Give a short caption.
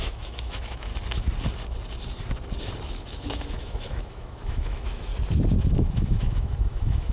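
Low wind rumble on the microphone with scattered knocks, rubbing and a sharp click from handling, as a paper towel is worked around an outboard engine's open spark plug hole.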